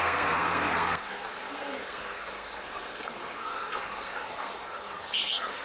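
A loud, steady rushing noise with a low hum cuts off suddenly about a second in. Quieter outdoor background follows, with an insect chirping in a steady pulse of about four short chirps a second.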